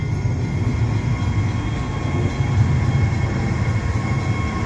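EXO MR90 electric multiple-unit commuter train moving off from a station stop at low speed: a steady low rumble of the cars on the rails, with a faint steady whine above it.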